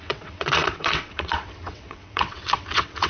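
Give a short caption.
Irregular clicks, taps and scrapes of hands fitting the plastic sprocket cover and its nuts back onto a Makita cordless chainsaw and handling the bar and chain. A faint steady hum runs underneath.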